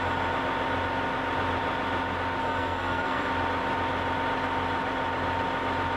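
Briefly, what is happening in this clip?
John Deere 8500i self-propelled forage harvester running steadily.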